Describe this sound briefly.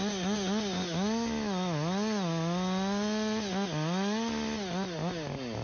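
Two-stroke chainsaw running near full throttle while cutting wood, its engine pitch repeatedly dipping and recovering as the chain loads up in the cut.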